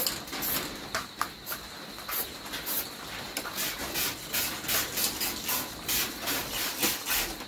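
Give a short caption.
Aerosol spray paint can fired in many short, irregular bursts of hiss, spotting layers of paint onto a panel for a fake patina.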